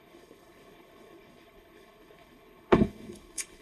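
A glass mug set down on a desk about three seconds in: one heavy thump, then a lighter click a moment later, after a few seconds of quiet room tone.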